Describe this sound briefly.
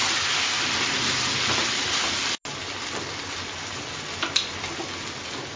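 Watermelon rind and shrimp frying in a pan, sizzling steadily, while a spatula stirs them and scrapes and taps against the pan now and then.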